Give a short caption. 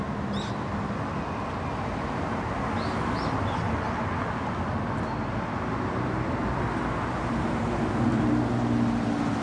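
Street traffic: a steady hum of road noise.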